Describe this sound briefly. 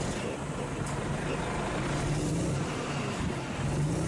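Exhaust of a 2017 Mitsubishi Fuso Super Great's 6R20 inline-six diesel, sounding loudly from a home-made triple-outlet muffler, its low note rising and falling a few times as the engine runs.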